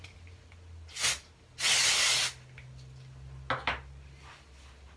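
Oribe Après Beach Wave and Shine Spray sprayed onto hair from a small bottle: one short spray, then a longer spray lasting nearly a second, followed by two brief sharp sounds about three and a half seconds in.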